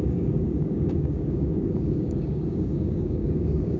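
Airliner cabin noise on the approach to landing: the steady, loud low rumble of the engines and airflow heard from inside the passenger cabin.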